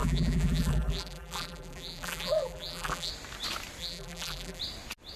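Bajaj Dominar 400's single-cylinder engine running at low revs with an even pulse, cut off abruptly about half a second in. Faint high bird chirps then repeat a couple of times a second, with one short gliding call.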